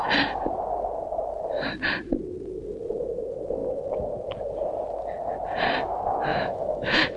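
Mourners sobbing, with short gasping catches of breath in small clusters, over a low, slowly wavering drone.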